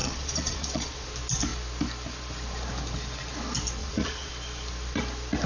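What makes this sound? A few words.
computer keyboard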